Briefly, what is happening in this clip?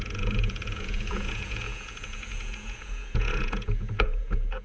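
Road traffic with a vehicle engine running steadily.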